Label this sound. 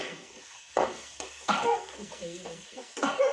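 stir-frying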